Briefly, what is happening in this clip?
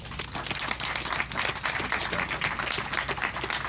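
Audience applauding: many quick, irregular hand claps.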